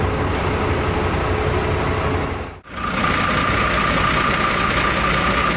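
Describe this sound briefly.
Fire engines' diesel engines idling steadily, a low rumble with a faint steady tone.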